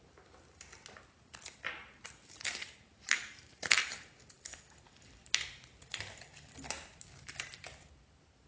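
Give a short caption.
Hands handling and opening small plastic pots.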